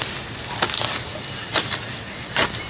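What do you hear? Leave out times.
Hoe blade chopping into loose garden soil, a dozen or so sharp strikes at an uneven pace as a raised bed is dug over and levelled. A steady high-pitched drone runs underneath.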